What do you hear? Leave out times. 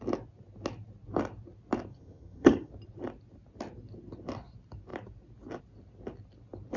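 Chewing of a mouthful of clay paste, white Turkestan clay with Ural clay mixed in.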